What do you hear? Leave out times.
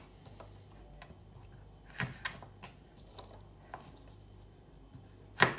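Kitchen knife slicing vegetables on a cutting board: irregular sharp knocks of the blade hitting the board, about a dozen.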